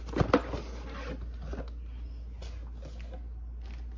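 Cardboard packaging being handled as a boxed robot is taken out of its shipping carton and set down. There is a short burst of scraping and clicks about half a second in, then scattered light taps and rubs.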